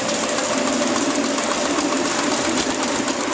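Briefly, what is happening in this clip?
A 7.5-inch-gauge 2-6-0 live steam locomotive running: a steady, fast mechanical beat with the rumble of the train on the rails.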